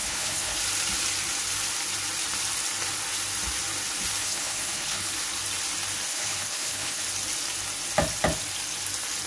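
Diced beef, onion and minced garlic sizzling in oil in a nonstick frying pan as a silicone spatula stirs them, cooking until the raw garlic smell is gone. Two sharp knocks come close together about eight seconds in.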